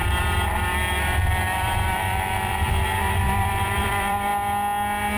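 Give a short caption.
Honda Civic race car's four-cylinder engine heard from inside the stripped cabin, pulling hard around a track.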